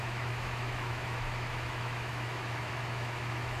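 Steady low electrical-sounding hum with an even hiss: the recording's background room tone.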